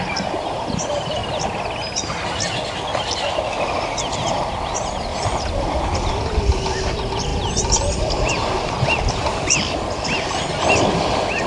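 Many short chirping bird calls at a waterhole over a steady rushing noise, with a brief louder rush near the end.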